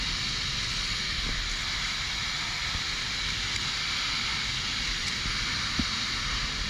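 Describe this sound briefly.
Steady rushing of a waterfall close by, with a low rumble underneath and a few short clicks and knocks scattered through.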